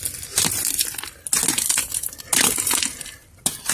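Rock hammer's pick striking and scraping into pebbly red clay and gravel, about four sharp strikes roughly a second apart, with small stones clinking and crumbling loose between them.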